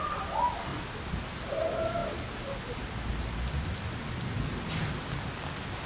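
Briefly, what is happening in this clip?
Steady rain falling.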